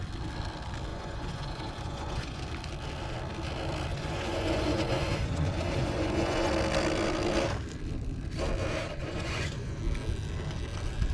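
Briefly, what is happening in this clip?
A radio-controlled truck running on its tyres.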